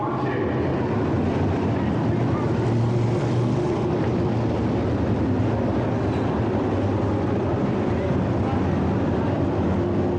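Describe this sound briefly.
A field of sprint cars' V8 engines running at race speed on a dirt oval, heard as a steady, loud din of engine noise.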